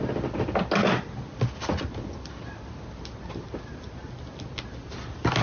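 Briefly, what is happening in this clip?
Sharp clicks and knocks of stamping supplies being handled and set down on the craft desk.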